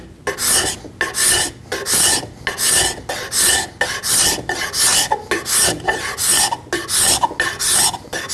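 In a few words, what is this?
card scraper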